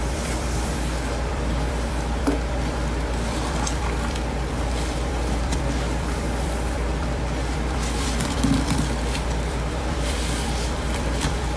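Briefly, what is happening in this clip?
Sponges squeezed and pressed through thick blue paste made from powdered detergent: soft wet squishing and crackling with a few sharp clicks, over a steady low hum.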